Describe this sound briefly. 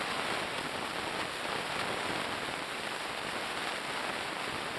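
Steady, dense underwater crackling on a coral reef: the massed snapping of snapping shrimp.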